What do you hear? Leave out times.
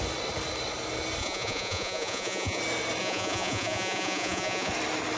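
Wet/dry shop vacuum running steadily, its hose sucking ash and dust out of a cinder-block fire pit.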